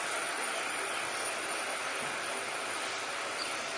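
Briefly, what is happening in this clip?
Steady forest ambience: an even drone of insects with a few faint, brief bird calls.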